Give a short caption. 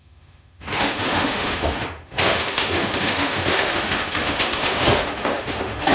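Rummaging through a bag.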